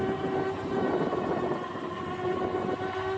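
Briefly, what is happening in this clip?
Bravex 12V 3500 lb electric winch whining steadily as it pulls a Polaris RZR up a ramp onto a truck rack, the pitch wavering a little with the load, with a few knocks along the way.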